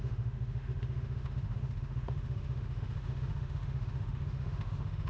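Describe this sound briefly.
Polaris RZR 1000 four-seat UTV's twin-cylinder engine running as it drives along a dirt trail, with scattered knocks and rattles from the vehicle over rough ground.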